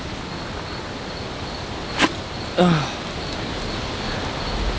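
Wind buffeting the microphone as a steady rush that swells near the end, with one sharp click about two seconds in and a short falling grunt a moment later.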